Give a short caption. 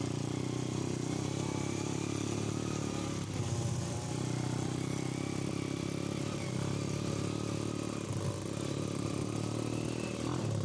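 Underbone motorcycle engine running under way, with a steady stack of engine tones.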